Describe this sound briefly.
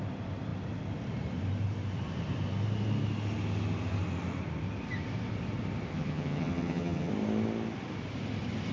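Car engines running as a line of cars drives past at low speed, one after another.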